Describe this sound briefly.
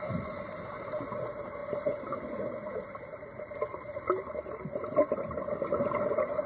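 Underwater ambience heard through a diving camera's housing.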